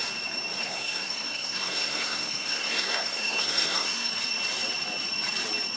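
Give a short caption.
Steady drone of insects: a continuous high whine at two fixed pitches over an even hiss, with a faint pulsing flutter up high.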